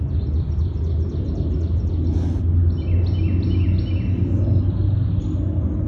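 Light rain pattering on the surface of a creek and the leaves around it, with a steady low rumble underneath. A songbird sings over it, first a quick run of high chirps, then a few phrases of short notes stepping down in pitch about three to four and a half seconds in.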